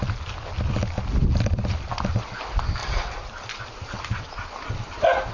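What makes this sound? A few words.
dog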